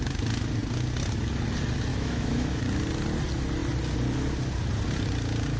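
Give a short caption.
ATV engine running under way on a rough trail, its revs rising and falling continually.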